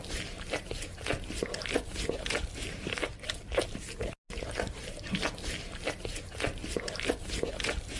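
Puppy biting and chewing a slice of watermelon: a quick run of wet, crunchy bites and mouth clicks, about three a second, broken by a very short gap a little before the middle.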